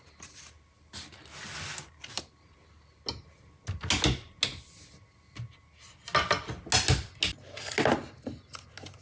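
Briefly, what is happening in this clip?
Household supplies being put away on cabinet shelves.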